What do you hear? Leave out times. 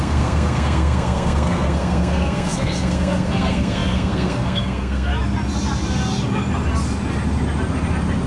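Inside a moving city bus.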